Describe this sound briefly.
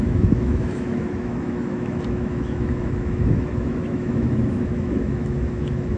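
A low engine rumble under a steady hum.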